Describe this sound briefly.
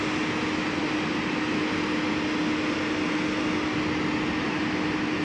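Heavy diesel equipment engine running steadily at constant speed, a continuous drone with one unchanging tone.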